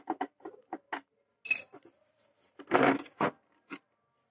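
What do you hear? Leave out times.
Plastic housing of a Rico juicer mixer grinder being unscrewed and pried apart with a screwdriver: a string of short clicks and knocks of plastic and metal.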